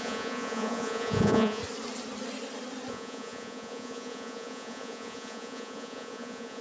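Dwarf honey bees buzzing steadily in a swarm around their opened nest, stirred up as the comb is cut out. The buzz swells sharply for a moment about one and a half seconds in.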